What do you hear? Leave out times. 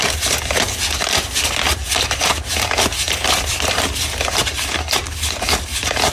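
A stack of paper US dollar bills being counted by hand: a quick run of crisp rustles and flicks as the notes are thumbed through one by one.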